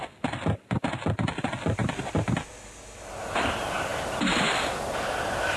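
A quick run of light tapping clicks, about five a second, for the first two and a half seconds. Then a steady faint hiss with a couple of soft rustles.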